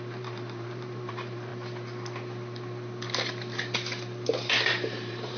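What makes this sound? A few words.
toy car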